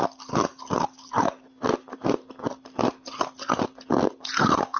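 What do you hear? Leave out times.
Hard clear ice being bitten and chewed close to the microphone.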